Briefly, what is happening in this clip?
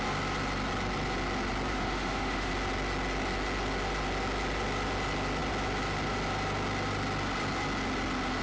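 Motorcycle engine running at a steady speed while riding, heard from on the bike itself, with wind and road noise. It is loud and even throughout, with no change in revs.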